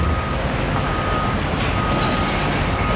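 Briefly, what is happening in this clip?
Construction-site and street noise.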